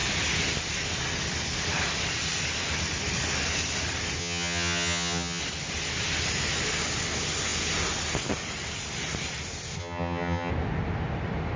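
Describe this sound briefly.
Gravity-feed paint spray gun hissing as compressed air atomises paint, over a steady low rumble.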